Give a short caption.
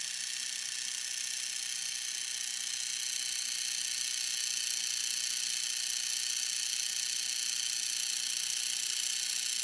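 Univex PC-10 8mm film projector running, its electric motor, belts and gears whirring steadily with a high-pitched whine. The gears have just been cleaned of old thick grease.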